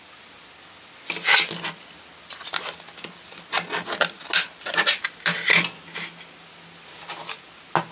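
Hands handling the hard plastic parts of a diorama's display base and its battery light switch: rubbing and scraping with a run of sharp clicks, then a single click near the end.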